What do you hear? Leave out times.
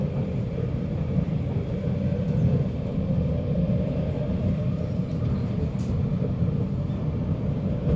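Kawasaki Nippon Sharyo C751B metro train heard from inside the carriage: a steady rumble of wheels on track with the whine of its traction motors, which falls slowly in pitch as the train slows.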